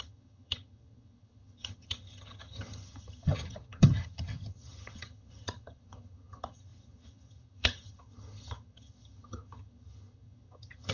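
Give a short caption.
Handling noise from a portable juicer blender bottle, a clear jar with a plastic lid: scattered clicks, knocks and rustling.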